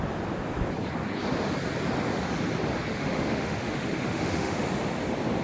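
Surf washing on a sandy beach, a steady hiss of breaking waves, with wind buffeting the microphone.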